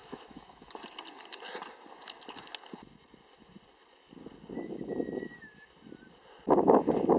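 Footsteps on a rocky trail: boots knocking and scraping on loose stones in an irregular patter through the first half. Gusts of wind on the microphone come about four and a half seconds in and again near the end.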